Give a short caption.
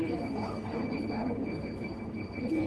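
Indistinct background chatter of people, with a steady high-pitched whine that drops out briefly now and then.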